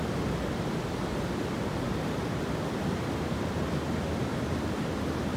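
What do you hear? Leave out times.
Steady rush of the Katsura River running over shallow rapids below Togetsukyo Bridge, an even hiss of moving water.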